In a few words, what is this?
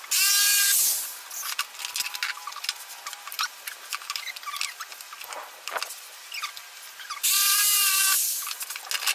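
power tool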